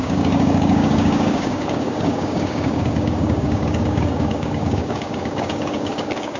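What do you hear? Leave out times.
V-twin motorcycle engine running at low road speed.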